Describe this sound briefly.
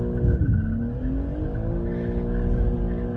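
BMW G80 M3 Competition's twin-turbo 3.0-litre inline-six heard from inside the cabin, revving up and easing off under hard acceleration.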